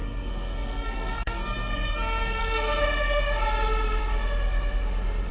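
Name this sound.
siren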